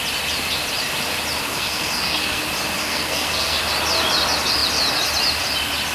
TaoMi Li., 桃米生態村 Puli Township - Early morning
Early morning, Bird calls, Frogs sound, Sound of insects
Zoom H2n MS+XY